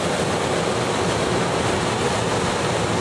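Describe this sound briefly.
Steady, loud rush of air over the canopy heard inside a glider's cockpit while on aerotow, with the tow plane's engine droning ahead.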